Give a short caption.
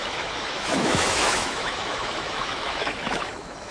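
Water splashing and lapping against shore rocks as spot-necked otters move into the water.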